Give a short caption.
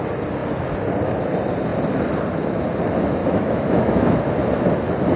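Motorcycle on the move at highway speed.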